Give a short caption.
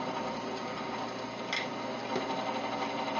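Drill press motor running steadily while a small number 49 drill bit is fed slowly into a metal axle plug, drilling an angled vent hole.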